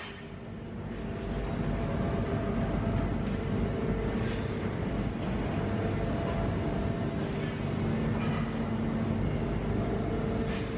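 Steady, loud industrial machinery noise in a factory hall: a dense mechanical rumble with a steady hum, dipping briefly just after the start.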